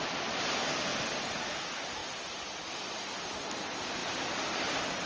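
Small waves breaking and washing up a sandy beach: a steady rushing hiss that swells slightly about half a second in and again near the end.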